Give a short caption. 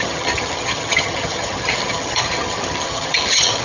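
Metal clinks and clicks of bolts and a steel mounting plate being handled and fitted against the engine, scattered through.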